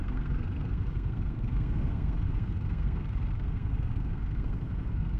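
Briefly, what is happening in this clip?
Yamaha XSR155's single-cylinder engine idling amid city traffic, picked up by a microphone inside the rider's helmet.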